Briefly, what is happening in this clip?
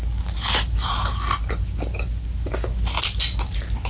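A person biting into and chewing a McDonald's Quarter Pounder burger close to the microphone.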